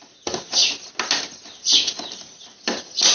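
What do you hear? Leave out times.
A screwdriver working the screws of a motorcycle's plastic headlight visor.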